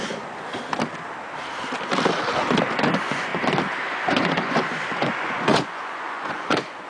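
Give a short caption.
Irregular knocks and rubbing from a handheld camera being carried while walking.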